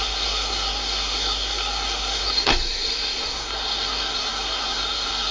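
Hot air station's blower hissing steadily at maximum airflow through a wide nozzle. About two and a half seconds in comes one sharp knock: a motherboard tapped firmly against the desk to shake molten solder out of the SATA connector's through-holes.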